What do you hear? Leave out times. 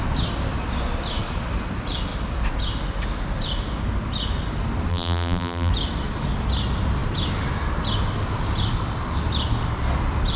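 Pedestrian crossing signal chirping.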